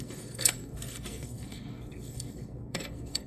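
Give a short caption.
Steel hand wrenches clinking against a fuel-injector puller tool as its 17 mm pieces and brass bolts are turned onto the injectors. Scattered small clicks.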